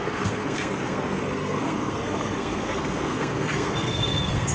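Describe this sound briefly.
Steady background noise of a shop open to a busy street, an even hiss and rumble with a few light clicks and knocks.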